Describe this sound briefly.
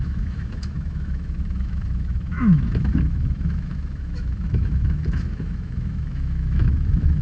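Off-road 4x4's engine running low and steady in the cabin as it crawls over a rocky track.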